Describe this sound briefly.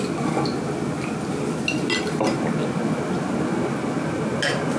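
Chopsticks clinking on ceramic bowls and plates during a meal: scattered light clicks, a few bunched together, over a faint steady background hum.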